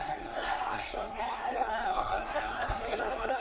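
Several voices from football spectators shouting and chattering over one another, a steady crowd noise without pauses.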